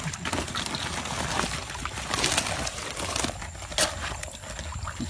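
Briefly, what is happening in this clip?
Woven plastic sack of freshly caught fish being handled: irregular crinkling and rustling, with a few sharper clicks.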